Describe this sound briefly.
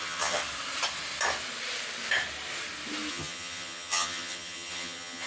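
Spoon stirring seasoned chicken in an aluminium pot on a gas stove.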